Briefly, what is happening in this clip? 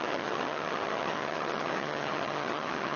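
Montreal Métro MR-73 train on rubber tyres, heard from inside the car: a steady, loud rush of running noise.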